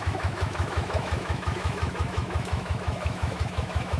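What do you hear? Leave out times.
Hand tractor's single-cylinder diesel engine idling with a steady, even beat.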